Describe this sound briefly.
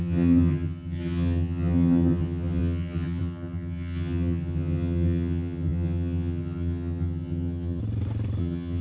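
MRF 140 RC Big pit bike's 140 cc single-cylinder four-stroke engine running under way.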